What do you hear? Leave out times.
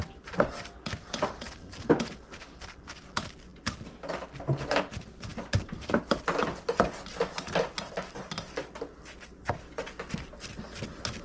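Spatula tapping and scraping against a bowl while shredding cooked fish.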